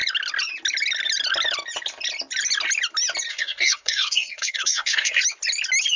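A dense run of rapid, high-pitched squeaks and chirps whose pitch wavers quickly up and down, with no low sound beneath them.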